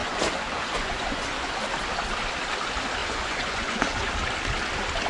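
Steady rushing of a small rocky stream running beside the path.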